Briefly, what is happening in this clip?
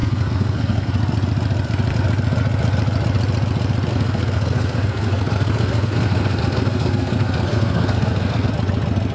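1995 Harley-Davidson Heritage Softail Classic's 1340 cc Evolution V-twin idling steadily through its Harley-Davidson exhaust.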